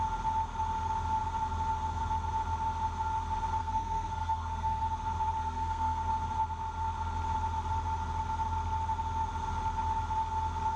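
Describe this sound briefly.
Cessna 150J's four-cylinder Continental O-200 engine and propeller droning steadily, heard inside the cabin in flight, with a steady high whine over a deep rumble.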